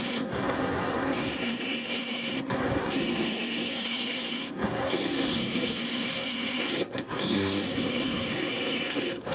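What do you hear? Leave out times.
Wood lathe roughing a square blank down to a cylinder with a one-inch skew chisel: a loud, continuous rough cutting of steel on spinning wood over the motor's steady hum, broken by short gaps as the tool lifts off.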